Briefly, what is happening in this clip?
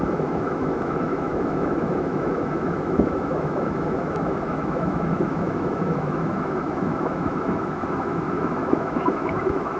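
Steady muffled rush of water picked up by a submerged camera, with a faint steady tone and a few small clicks.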